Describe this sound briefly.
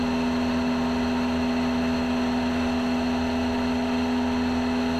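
Light aircraft's engine and propeller running steadily in flight: a loud, even drone at constant pitch.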